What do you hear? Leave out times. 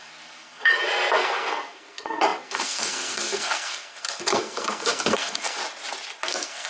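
Plastic film and bubble wrap crinkling and rustling as porcelain tableware is unwrapped by hand, with occasional clinks of ceramic against ceramic.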